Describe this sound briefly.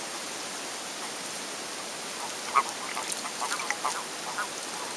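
Common toads (Bufo bufo) calling in the mating season.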